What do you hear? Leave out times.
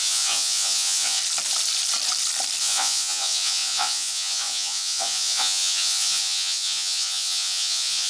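Whole shallots frying in hot oil with whole spices in a kadai: a steady sizzle with scattered small pops and clicks.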